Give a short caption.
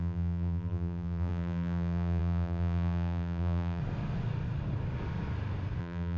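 Side-by-side off-road vehicle engine running, a steady low rumble.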